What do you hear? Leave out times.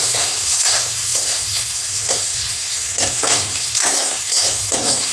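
Chopped onion, garlic and green and red chillies sizzling in hot oil in a kadhai, with a spatula scraping and stirring against the pan again and again. A faint steady low hum runs underneath.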